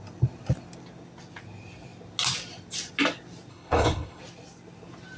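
A few scattered, short clicks and clattery knocks of kitchen utensils and containers being handled at a mixing bowl, the loudest three coming between about two and four seconds in.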